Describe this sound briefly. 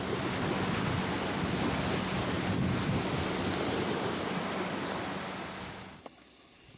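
Wind buffeting the microphone and choppy waves, with the steady drone of a Yamaha 3 hp single-cylinder two-stroke outboard pushing a small inflatable boat at cruising speed.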